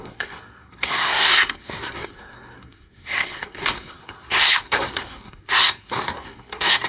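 Miguron Moyarl folding knife slicing through a sheet of paper in about six short hissing cuts, with the paper rustling between them, as a test of the edge's sharpness.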